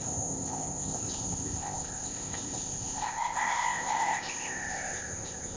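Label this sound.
bird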